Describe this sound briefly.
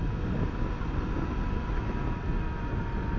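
Honda XRE300 single-cylinder engine running under way, heard from on board over wind and road noise. Its note falls slowly as the motorcycle slows.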